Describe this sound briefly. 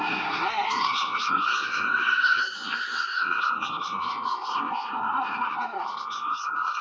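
Police car siren wailing.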